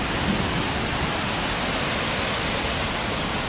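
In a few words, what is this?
lahar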